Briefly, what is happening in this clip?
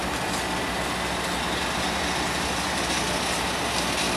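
Airbus A320 jet engine noise.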